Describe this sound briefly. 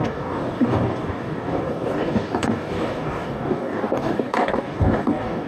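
Scattered sharp clicks and light knocks of a flat screwdriver and fingers working at a plastic clip on a car's wheel-arch liner, prying the fastener loose.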